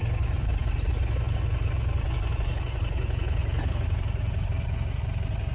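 Vehicle engine idling, a steady low hum.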